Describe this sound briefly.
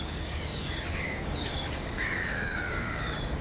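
Birds chirping over a steady, pulsing high insect trill: many short falling chirps throughout.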